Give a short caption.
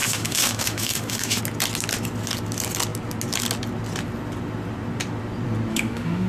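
Foil wrapper of a Pokémon TCG booster pack crinkling as it is torn open by hand.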